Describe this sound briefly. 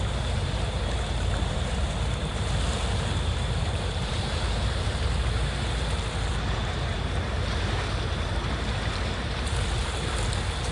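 Steady rushing wash of canal water, with a constant low rumble underneath and a faint steady high tone.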